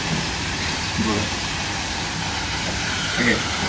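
Steady hiss with a low rumble of outdoor background noise, under a few short spoken words.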